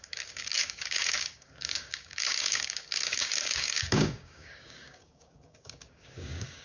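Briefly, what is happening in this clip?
Square-1 puzzle being turned at speed.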